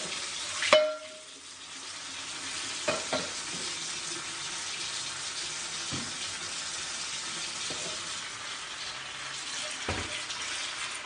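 Kitchen mixer tap running steadily into a stainless steel sink while dishes are washed up, with a few short clinks and knocks of dishes and a pan against the sink.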